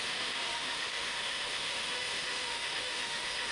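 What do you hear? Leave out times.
Band sawmill ripping lengthwise through a large mahogany log: the saw and its drive run steadily under load, with a constant high whine.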